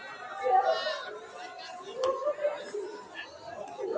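Speech: voices talking in Bengali, with background chatter and one sharp click a little over two seconds in.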